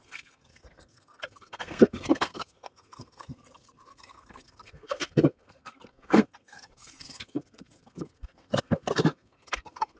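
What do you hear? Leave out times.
Irregular knocks, clicks and scrapes of wooden clamping blocks and metal bar clamps being handled and set around a glued-up wooden frame.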